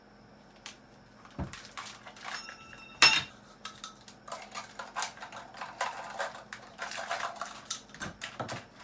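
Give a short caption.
Toy electric M4-style rifle clicking and rattling in quick irregular bursts as it is handled and worked, over a faint steady hum.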